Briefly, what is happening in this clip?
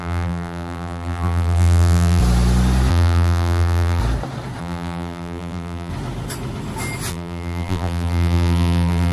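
Diesel engine of a Komatsu D20P bulldozer working under load, its pitch rising and falling again and again as it pushes.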